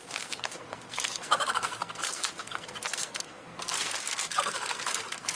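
Stiff plastic blister packaging being cut with a utility knife and pulled apart: crackling clicks and crinkles, with a brief squeak of plastic, thickest about one and a half seconds in and again about three and a half seconds in.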